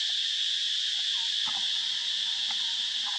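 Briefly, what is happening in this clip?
Forest ambience: a steady, high-pitched insect drone.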